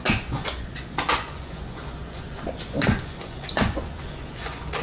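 Trading cards and card packs being handled on a table: a few short taps and rustles, scattered and uneven, over a low steady hum.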